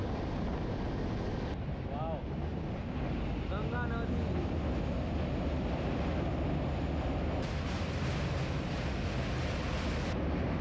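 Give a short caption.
Wind rushing over the microphone and the steady rumble of a moving passenger train, recorded out of the open side of the coach at speed.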